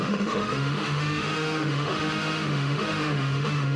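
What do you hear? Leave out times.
BMW E30 rally car's S50 straight-six engine under hard driving, heard from inside the cabin. The engine pitch climbs and drops over and over as it is worked up through the gears and falls back for corners.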